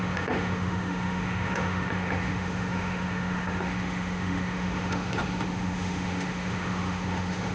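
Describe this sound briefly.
Scattered light metal clicks and taps from an inner clamp, bolt, split washer and flat washer being fitted by hand against a pickup's bed rail.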